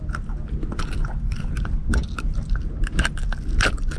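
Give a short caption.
Metal clicks, ticks and scrapes of long-nose pliers and a spoon lure's hooks as the lure is worked out of a caught fish's mouth.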